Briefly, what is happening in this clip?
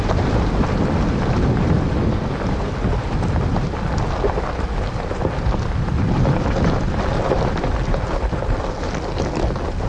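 Steady wind buffeting the microphone over the rumble of a Jeep Wrangler Unlimited rolling down a rocky gravel road.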